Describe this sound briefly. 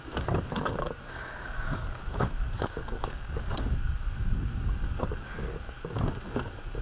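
Scattered knocks and clicks of a landing net and caught fish being handled in an inflatable PVC boat, over a steady background hiss and low hum.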